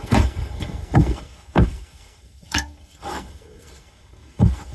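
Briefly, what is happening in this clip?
Footsteps and sharp wooden knocks and thuds at irregular intervals, about a dozen in all, from a person moving over log steps and handling building materials.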